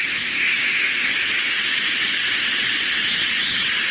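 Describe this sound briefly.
Steady rushing wind and riding noise of a motorcycle on the move, heard through a bike-mounted action camera's microphone.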